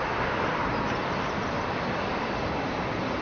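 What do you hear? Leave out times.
Airbus A320-232's IAE V2500 jet engines running at taxi power, a steady rushing hum as the airliner taxis past.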